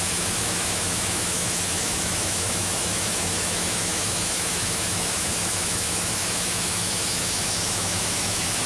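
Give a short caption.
CNC profile cutting torch cutting steel plate: a loud, steady hiss with a steady low hum underneath.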